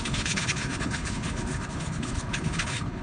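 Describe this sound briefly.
Airbrush hissing as it sprays paint onto a plastic scale model, cutting out briefly several times as the trigger is released, over a steady motor hum.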